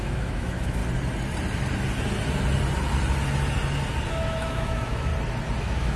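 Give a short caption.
Car engine idling, a steady low running sound.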